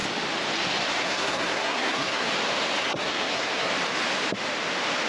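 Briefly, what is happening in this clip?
Steady rushing of a waterfall across a gorge.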